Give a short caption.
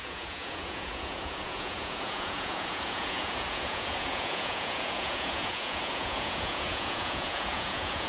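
River water rushing over rock rapids built where a dam was removed, a steady rush of whitewater below a bridge.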